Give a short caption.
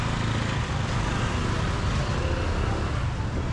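Steady city street traffic: vehicle engines running and road noise, with a constant low rumble.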